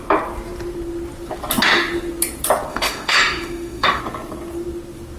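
A 12 mm steel wrench clinking and clicking against a motorcycle bolt as it is fitted and turned to loosen the bolt: about seven sharp metallic clicks with short scrapes, at uneven intervals.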